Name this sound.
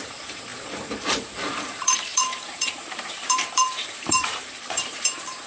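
bell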